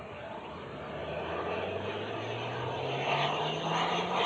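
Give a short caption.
Electric ducted-fan RC jet (JETFAN-130 fan) flying.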